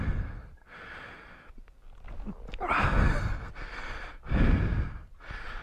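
A man breathing hard, with heavy breaths in and out about once a second. He is out of breath from kicking over a motorcycle in heavy riding gear.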